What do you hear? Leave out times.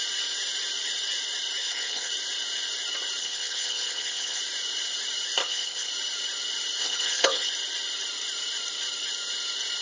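A steady whirring hiss stops abruptly.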